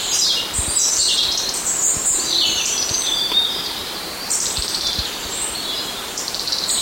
Birds in the valley
Birds singing in the valley of Aiguebrun.